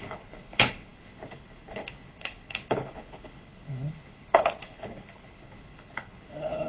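Metal clinks and taps from tools and clutch parts of a 66cc two-stroke bicycle engine being worked on by hand: scattered sharp clicks with pauses between them, the loudest about four seconds in.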